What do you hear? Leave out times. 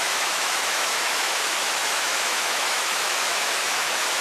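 Steady rushing water of a mountain creek.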